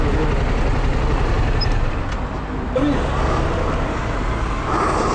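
Yamaha Tracer 700 motorcycle engine idling at a standstill, a steady low rumble under street noise, with a short hiss about four and a half seconds in.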